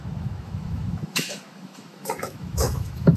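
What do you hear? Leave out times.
Liquid splashing and dripping, with irregular light clinks and knocks of handling.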